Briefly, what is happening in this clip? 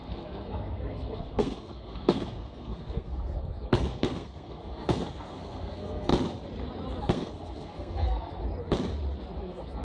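Fireworks display.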